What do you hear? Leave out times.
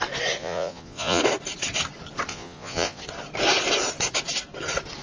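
Close-up mouth sounds of biting and chewing braised sheep's head meat and cartilage: irregular wet crunches and smacks, with plastic gloves rubbing as the meat is pulled apart.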